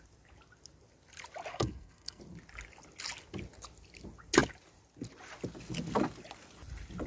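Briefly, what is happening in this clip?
A gill net being hauled in by hand over the side of a small boat: irregular knocks and clatter against the hull, with water sloshing and the mesh rustling.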